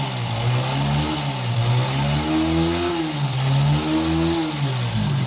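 A TVS Apache RTR 160 4V's single-cylinder engine revved up and down three times. It makes what the mechanic calls a very wrong, excessive engine noise, on a bike that is also blowing white smoke and burning a lot of oil; he plans to open the cylinder bore to find the cause.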